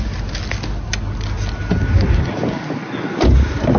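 Low rumble and handling clicks as someone climbs out of a Mercedes-Benz A-Class, then a car door shutting with a loud thud about three and a half seconds in, followed by a small click.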